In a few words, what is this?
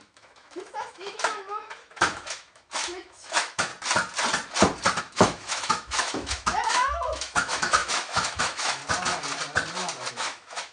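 toy blaster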